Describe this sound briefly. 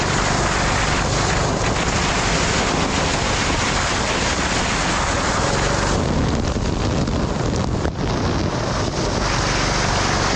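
Sprint kart engine running at speed, its note shifting as the kart goes through the lap, with heavy wind buffeting the microphone.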